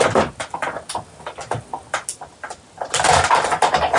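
Big Shot die-cutting machine being hand-cranked as a stack of cutting plates and a scalloped die rolls through its rollers. It gives irregular clicks and knocks: a burst at the start, sparse ticks in the middle and a louder cluster a little after three seconds. The plates are fed at a slight angle to ease the pass.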